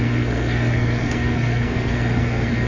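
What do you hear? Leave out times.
Steady low hum and whir of a Dell Precision desktop workstation's cooling fans, running evenly while the machine boots.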